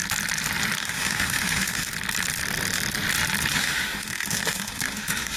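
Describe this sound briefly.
29er mountain bike rolling over a rocky dirt trail: tyres crunching on dirt and stones.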